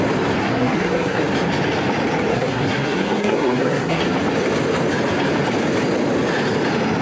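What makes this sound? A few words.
freight train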